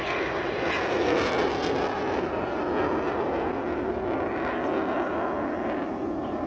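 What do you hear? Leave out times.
Jet aircraft flying past: a loud steady roar whose pitch slowly falls across the pass.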